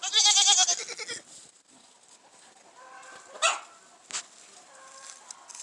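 Goat bleating: one loud, wavering call about a second long near the start, followed by a few much fainter calls.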